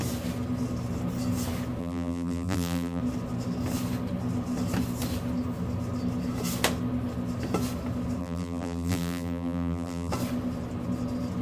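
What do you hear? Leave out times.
Hands rubbing and tossing crumbly buckwheat flour dough in a stainless steel bowl, with scattered small scrapes and taps of fingers against the bowl. A steady low electrical hum runs underneath.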